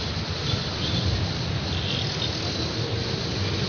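Steady street-traffic ambience: a continuous rumble of passing vehicles.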